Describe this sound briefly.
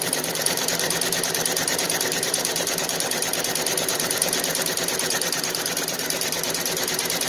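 Feiyue nine-needle embroidery machine running, its needle bar stitching at a fast, steady, even pace.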